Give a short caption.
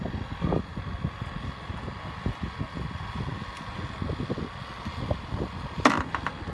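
A steady mechanical hum under wind buffeting the microphone.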